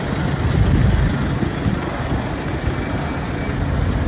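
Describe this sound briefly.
Mercedes-Benz Sprinter police vans driving past close by, their engine and tyre noise rising and falling over a steady low street rumble.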